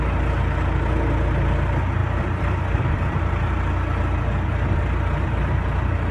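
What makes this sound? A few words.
backhoe engine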